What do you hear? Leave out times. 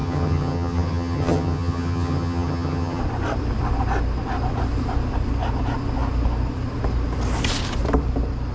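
Steady low hum of commercial pizza-kitchen machinery, the conveyor oven and ventilation fans.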